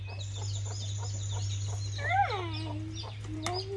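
Chickens clucking, with one drawn-out falling call about two seconds in and a short rising call near the end. The hen is upset: a snake has just eaten one of her eggs from the laying box.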